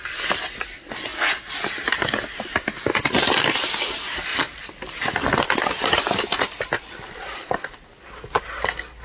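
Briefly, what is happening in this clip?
Brown paper mailer envelope crinkling and rustling under hands, in irregular small crackles and scrapes.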